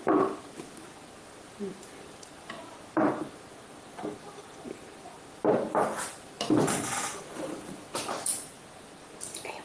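Ceramic bowls and plates knocking on a wooden table and chopsticks clinking against them. There are two sharp knocks right at the start as a rice bowl is set down, another about three seconds in, and a cluster of clinks and taps a little past the middle.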